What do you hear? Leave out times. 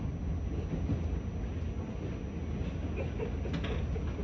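Inside a moving R68 New York City subway car: the steady low rumble of the car and its wheels running on the rails, with a few faint clicks from the track.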